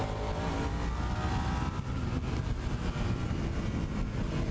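Suzuki SV650 V-twin motorcycle engine accelerating, rising in pitch for about two seconds, then running on at road speed under heavy wind noise.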